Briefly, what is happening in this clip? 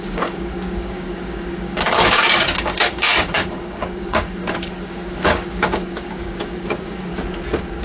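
Hard plastic body shell of an RC lowrider being handled and set onto its chassis.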